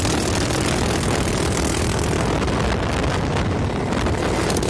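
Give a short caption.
Motorcycle engine running steadily while riding, with heavy wind rumble on the microphone.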